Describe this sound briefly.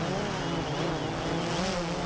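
Multirotor drone's motors and propellers buzzing steadily, the pitch wavering up and down as the motors change speed.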